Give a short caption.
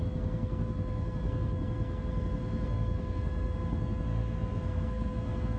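UH-1 helicopter heard from inside the cabin in flight: a steady low rotor and engine rumble with a steady high whine over it.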